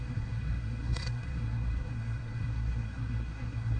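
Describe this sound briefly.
An opened hard drive running with its platter spinning: a steady low hum with a faint steady whine, and an occasional click, as the read head keeps retrying and gets stuck on fingerprint smudges on the platter, unable to read anything.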